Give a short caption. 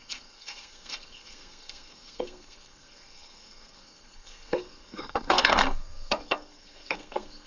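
Metal clicking and clanking of a spanner working the fuel-injection line nut at the injector of a small single-cylinder diesel engine, with several louder bursts of clanks.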